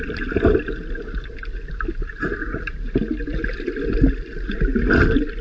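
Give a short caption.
Muffled underwater sound picked up by an action camera in its waterproof housing in shallow water: steady gurgling and sloshing of moving water.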